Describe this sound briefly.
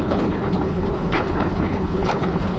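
Diesel engines of a John Deere grapple skidder and a knuckleboom log loader running steadily.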